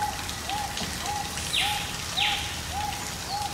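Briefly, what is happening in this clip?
Rainforest ambience of calling animals.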